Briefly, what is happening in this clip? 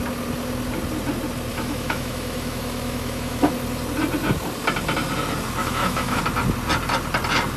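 Backhoe loader's diesel engine running steadily while its bucket digs into muddy earth and rubble, with scattered knocks and scrapes.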